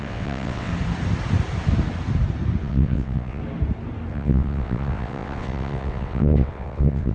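Wind gusting on the microphone, rumbling in irregular low buffets, the strongest about six seconds in.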